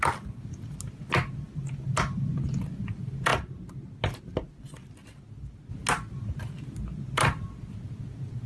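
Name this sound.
slime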